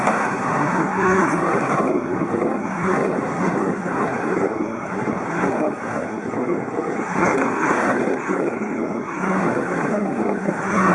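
Fiat-Hitachi FH200W wheeled excavator's diesel engine running with its hydraulics working as the boom and stick move, a steady hum that swells at times under load. A brief wavering squeal comes near the end.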